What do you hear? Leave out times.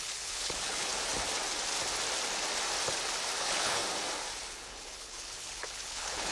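Sea surf washing onto a sandy beach.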